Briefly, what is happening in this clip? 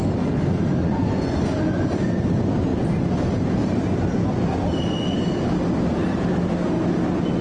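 MBTA Green Line trolley running through an underground subway station: a steady rumble from the cars and rails, with brief high squeals from the wheels a few times.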